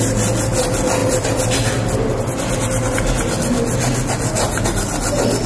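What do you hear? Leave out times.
Small brush scrubbing a laptop motherboard in rapid back-and-forth strokes, bristles rasping over the chips and circuit board to clean off liquid-damage corrosion.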